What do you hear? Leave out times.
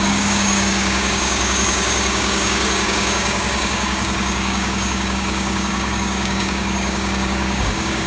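Bridgeport rear-loader garbage truck's engine held at raised revs to drive the hydraulic packer, with a steady drone and a high whine, as the packer panel sweeps and compacts yard waste from the hopper.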